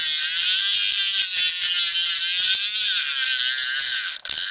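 Rodin-coil DC pulse motor spinning a half-inch neodymium magnet ball at high speed in an oiled plastic cup: a loud, high, wavering whine with a rattling buzz. It cuts out for an instant near the end, then picks straight up again.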